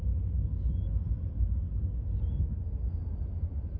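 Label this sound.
freight train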